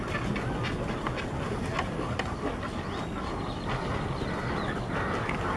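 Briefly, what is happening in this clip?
Roseate spoonbills calling: a scatter of short, low clucks and clicks over the steady chatter of a nesting colony.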